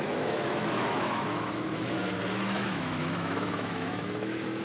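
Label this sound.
race car engines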